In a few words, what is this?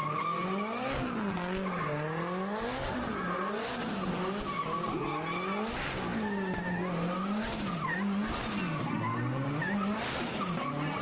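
drift car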